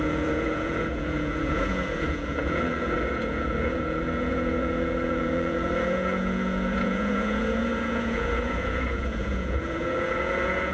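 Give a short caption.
Triumph Dolomite Sprint's slant-four engine at racing speed, heard from inside the cabin.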